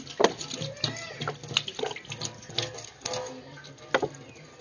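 Cooking oil poured in a thin stream from a plastic pouch into a large empty metal pot, splattering and trickling on the bottom in quick irregular splashes that die away about four seconds in.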